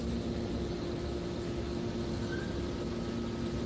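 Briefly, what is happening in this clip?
Horizontal hydraulic scrap metal baler running: the steady hum of its hydraulic pump and motor.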